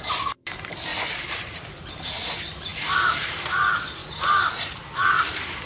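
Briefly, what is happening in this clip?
A hand mixing sliced onions, green chilies and spices in an iron wok, with a repeated rustle.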